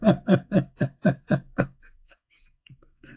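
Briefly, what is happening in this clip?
A man laughing.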